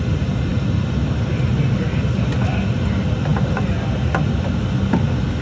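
A few faint clicks and taps as a Mazda Miata tail light housing is worked loose from the rear quarter panel by hand, over a steady low rumble.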